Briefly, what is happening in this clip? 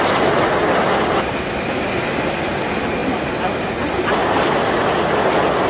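Water rushing steadily over rock rapids.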